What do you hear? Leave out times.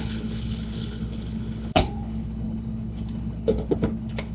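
Kitchen sounds at a stainless steel pot of water on a stovetop: a series of short scraping and rattling noises as salt and pasta go into the pot and a plastic spatula stirs against its sides, over a steady low hum. In the later part the sounds thin to a faint, even simmer of the water at the boil.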